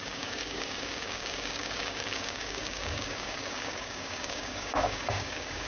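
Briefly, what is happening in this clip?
Diced bell peppers sizzling steadily in olive oil in a frying pan.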